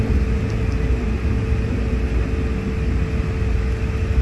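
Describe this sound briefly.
Steady low rumble with a constant mid-pitched hum, unchanging throughout.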